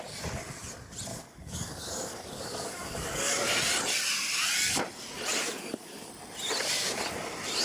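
Radio-controlled monster truck's motor whining as it revs up and down in short bursts, with its tires scrabbling on dirt.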